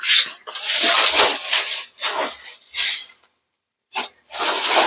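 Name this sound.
food crunching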